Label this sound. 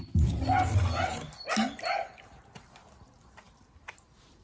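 dog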